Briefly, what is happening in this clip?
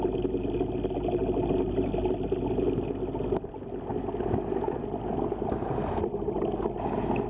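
Aquarium water gurgling and trickling with a steady hum, as from a tank filter running.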